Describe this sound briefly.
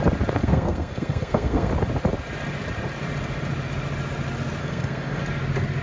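Steady low engine hum of a vehicle, heard from inside its cab.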